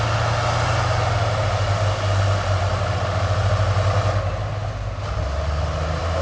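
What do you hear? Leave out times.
Heavy diesel engine of earthmoving equipment running.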